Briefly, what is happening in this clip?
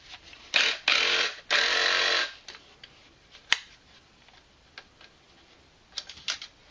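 Cordless power tools and plastic packaging being handled: scattered clicks, knocks and rustles.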